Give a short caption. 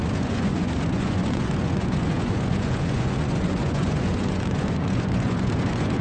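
Delta IV Heavy rocket climbing after liftoff, its three RS-68A engines giving a loud, steady, deep rumble of rocket exhaust.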